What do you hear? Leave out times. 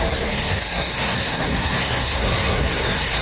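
Bombardier T1 subway train running through a tunnel, heard from inside the car. Under a steady low rumble.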